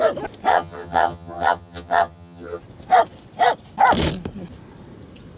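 Small dogs barking in a quick run of short, high yips, about three a second, that stop about four seconds in, just after a brief noisy burst.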